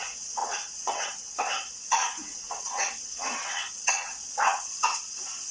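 Food sizzling steadily in a frying pan on a stovetop, with short irregular scrapes and knocks of a cooking utensil as the food is stirred and turned, about one or two a second.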